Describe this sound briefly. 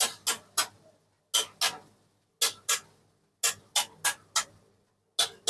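Metal spatula clacking and scraping against a flat dosa griddle as dosas are loosened and lifted.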